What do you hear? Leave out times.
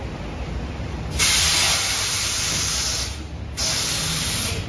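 Compressed air hissing from the pneumatic air system of a vintage R33/R36 subway train, over a low steady rumble.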